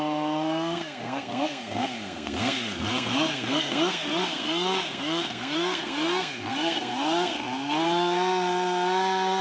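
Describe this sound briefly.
Husqvarna chainsaw bucking a log, its engine pitch rising and falling rapidly as the chain bites into the wood and bogs down in the cut.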